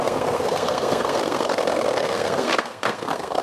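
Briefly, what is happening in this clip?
Skateboard wheels rolling over brick and concrete sidewalk, a steady rolling noise that breaks off and starts again several times, with a few sharp knocks.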